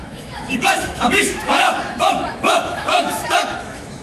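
A squad of young marchers shouting a chant together: about seven short, loud shouted syllables at an even beat, starting about a second in, over a murmuring crowd.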